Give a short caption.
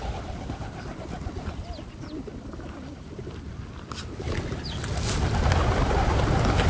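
A large flock of pigeons cooing together in a dense, overlapping murmur.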